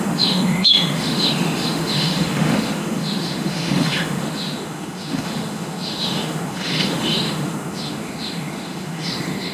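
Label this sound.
sparrow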